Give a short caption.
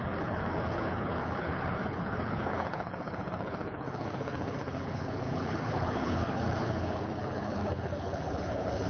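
Helicopter flying overhead.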